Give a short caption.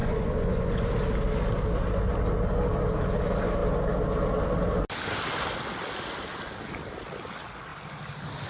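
A boat under way: a steady engine drone and rumble with water and wind on the microphone, and a few sharp knocks.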